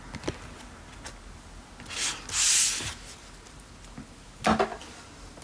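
Trading cards being handled on a tabletop: a soft rustle of cards sliding about two seconds in, then a few light taps near the end as cards are set down.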